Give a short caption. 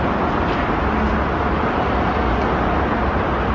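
Nankai electric trains running on the line.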